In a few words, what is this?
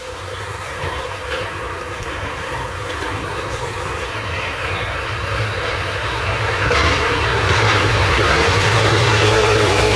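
train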